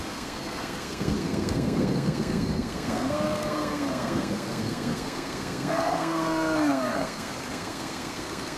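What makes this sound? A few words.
rain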